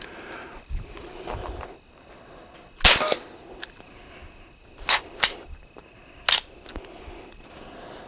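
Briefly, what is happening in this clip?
Suppressed shots from a 9mm B&T Station Six bolt-action pistol with its wipe suppressor, the wipes still dry with no gel added, firing 115-grain rounds.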